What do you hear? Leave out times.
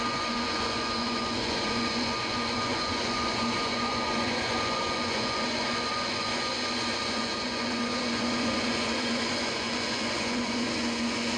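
Airbus A321's twin turbofan engines running at low power as the airliner taxis onto the runway: a steady whine over a rush of engine noise.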